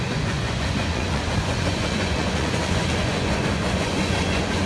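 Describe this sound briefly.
Empty covered hopper cars of a freight train rolling past: the steady noise of steel wheels on rail.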